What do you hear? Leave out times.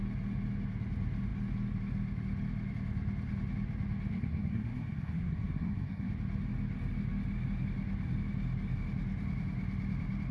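2008 Yamaha R1's inline-four engine idling steadily through an Akrapovic exhaust.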